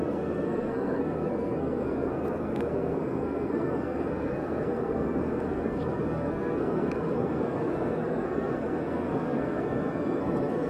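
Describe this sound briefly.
Steady road and engine noise heard from inside a moving car's cabin at motorway speed, with a couple of faint ticks.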